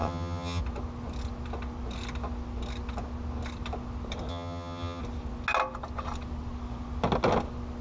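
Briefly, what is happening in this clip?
Socket ratchet clicking in short strokes as bolts are loosened.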